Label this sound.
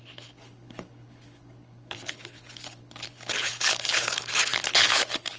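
card pack wrapper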